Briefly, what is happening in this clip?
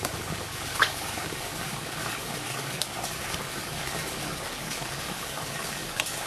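Cluster figs being picked by hand from a fig trunk: a few sharp snaps of fruit and stems over a steady background hiss.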